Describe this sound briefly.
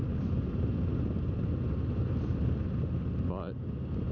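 Harley-Davidson 2024 Road Glide's Milwaukee-Eight 117 V-twin running steadily while the bike is ridden, with road and wind noise.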